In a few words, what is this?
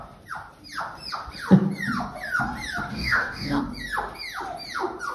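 puppy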